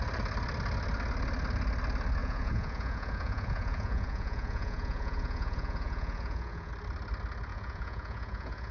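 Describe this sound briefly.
Erkunt Nimet 70 four-wheel-drive tractor's diesel engine running steadily under load as it pulls a plough through stony soil.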